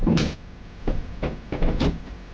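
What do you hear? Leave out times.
Footsteps across a small room and a stiff paper mailer being handled.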